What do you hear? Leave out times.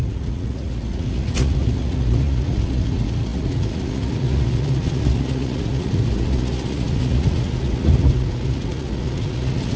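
Car driving on a wet road, heard from inside the cabin: a steady low rumble of engine and tyres with a fainter hiss of rain and road spray.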